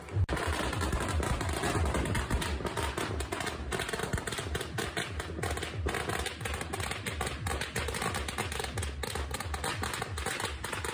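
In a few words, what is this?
firecrackers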